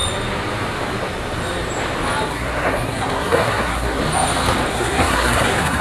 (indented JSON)
{
  "title": "鳳山第一公有零售市場, Kaohsiung City - in traditional market",
  "date": "2018-03-30 10:19:00",
  "description": "Walking in traditional market blocks, motorcycle",
  "latitude": "22.62",
  "longitude": "120.36",
  "altitude": "14",
  "timezone": "Asia/Taipei"
}